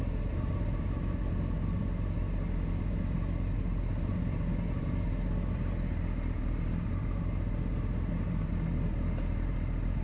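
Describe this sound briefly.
Honda CBR929RR's inline-four engine idling steadily.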